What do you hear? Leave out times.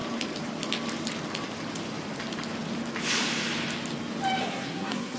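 Steady rain falling on a flooded street, with scattered single drop hits on the water.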